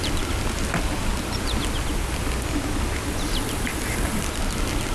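Outdoor ambience: a few short, high, falling bird chirps over a steady low rumble, with one sharp click about a second in.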